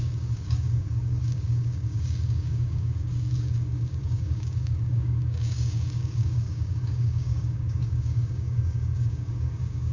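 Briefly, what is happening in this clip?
Food sizzling on a teppanyaki iron griddle, a steady frying hiss that flares louder a few times, over a steady low hum.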